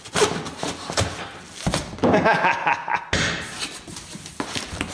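A knife slitting packing tape on a cardboard shipping box, then the box's cardboard flaps being pulled open, with scraping, scratchy tearing and knocks of cardboard. The scratchy stretch stops abruptly about three seconds in.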